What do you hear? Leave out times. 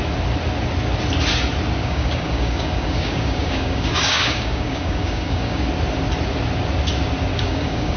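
Steady low hum of a restaurant room with a faint steady tone in it, under a few short eating noises from a man feeding himself with chopsticks.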